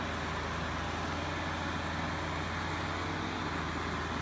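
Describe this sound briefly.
Diesel engines of two Massey Ferguson tractors running steadily at full load, pulling against each other while chained back to back in a tractor tug-of-war.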